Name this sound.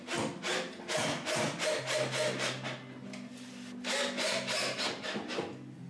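drill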